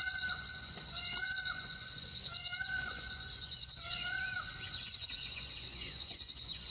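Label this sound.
crickets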